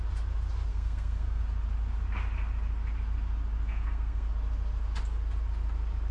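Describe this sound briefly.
Steady low rumble of an idling engine, with a few sharp knocks.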